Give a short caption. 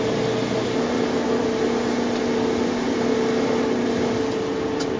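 1985 Kenmore top-loading washer running with a steady motor hum just before its spin cycle.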